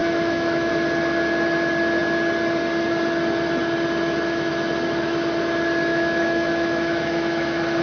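The built-in electric blower fan of an airblown inflatable running steadily, keeping it inflated: a constant hum with a few held tones over an even rush of air.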